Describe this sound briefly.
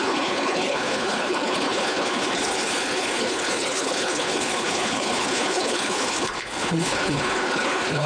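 Coated bread sandwich squares deep-frying in a fryer full of hot oil.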